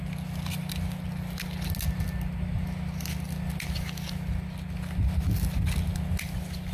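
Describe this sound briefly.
Hand pruning clippers snipping roselle (sorrel) stems at the base of the fruit: several sharp clicks of the blades closing.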